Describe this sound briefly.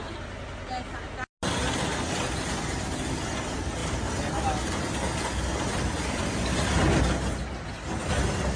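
Steady mechanical running noise from an enclosed car-transporter truck.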